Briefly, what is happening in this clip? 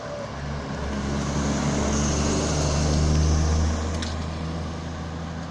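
A Volkswagen poultry truck's diesel engine running as the truck drives past close by.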